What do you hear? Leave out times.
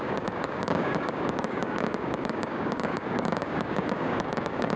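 Fireworks display: a dense, unbroken barrage of rapid bangs and crackling from shells and comets fired in quick succession.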